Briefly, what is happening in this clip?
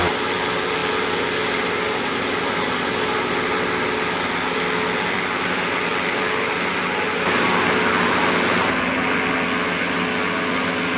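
Goodyear Zeppelin NT airship Wingfoot Two running its engines and propellers on the ground: a steady hum with several held tones.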